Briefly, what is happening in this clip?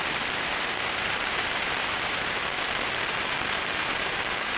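Steady, even hiss of static from the analog FPV video link's audio channel, with no motor or voice heard.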